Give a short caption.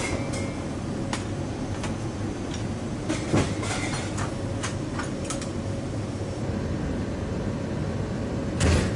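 Steady drone of an AC-130J gunship's turboprop engines heard inside the cargo cabin, broken by heavy metallic clanks and thumps as crew work the 105 mm howitzer.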